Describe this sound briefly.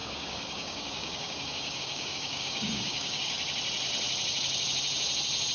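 Summer insect chorus.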